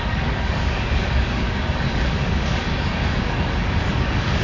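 Norfolk Southern freight train rolling past at track level: a steady rumble and rail noise from the moving cars.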